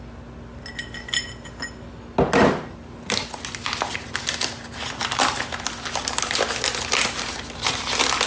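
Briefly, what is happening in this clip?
Brown kraft paper crinkling and tearing as it is unwrapped and crumpled off individually packaged transmission gears.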